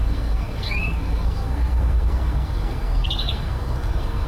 all the mornings of the ... - mar 23 2013 sat